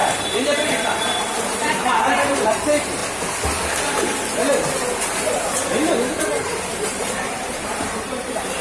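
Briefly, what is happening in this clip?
Children's voices and calls in an indoor swimming pool, over water splashing from kicking swimmers.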